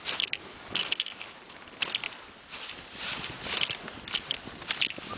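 Wooden dog sled running over packed snow behind a husky team: the runners scrape and hiss, with irregular crunches and knocks.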